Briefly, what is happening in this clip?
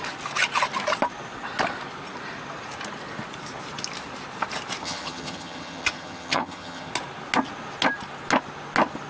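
A large knife chopping through a raw chicken onto a wooden stump chopping block: sharp chops in scattered groups.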